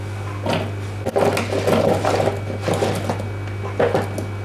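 Diced cucumber pieces tipped from a bowl into a stainless steel pot, landing in a run of irregular soft clatters over a steady low hum.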